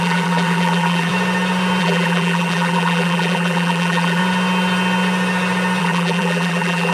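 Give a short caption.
Electric pasta machine motor running steadily with a hum and a whine as black sesame noodle dough feeds through its rollers and cutter.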